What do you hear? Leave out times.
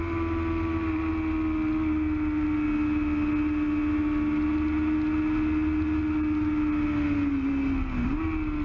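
Onboard sound of a racing motorcycle's engine running hard on track, its pitch sliding slowly down and up with the throttle and jumping abruptly at a few gear changes, over a steady rush of wind and road noise.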